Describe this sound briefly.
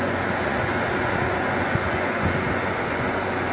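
Milk chiller's refrigeration compressor and condenser fan running steadily, a constant low hum under a broad rushing noise, while the unit is being charged with refrigerant gas.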